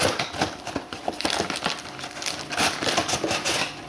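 Cardboard trading-card hobby box being opened by hand: the lid is slid off and the display flap folded up, giving irregular rustling, scraping and small clicks of cardboard.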